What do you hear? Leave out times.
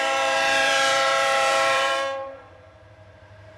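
Horn of ex-Union Pacific EMD SD60 diesel locomotives sounding for a grade crossing.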